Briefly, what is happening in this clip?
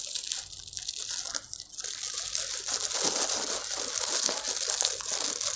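Plastic packaging of a clothing parcel crinkling and rustling as it is handled and opened, in irregular bursts.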